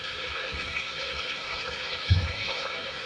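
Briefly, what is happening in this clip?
Mutton masala sizzling faintly in a pot as yogurt is spooned in and stirred through with a spatula, with wet liquid sounds.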